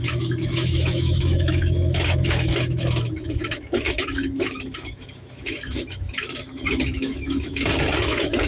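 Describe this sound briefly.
Car driving on a gravel dirt track, heard from inside the cabin: a low engine hum under a constant crackle and rattle of stones under the tyres.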